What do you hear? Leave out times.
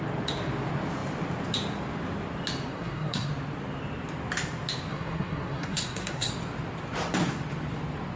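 Scattered plastic clicks and taps of a washing machine's water-level pressure sensor and its wires and hose being handled and worked on, over a steady low hum.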